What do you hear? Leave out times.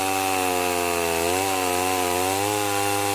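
Restored two-stroke gasoline chainsaw running.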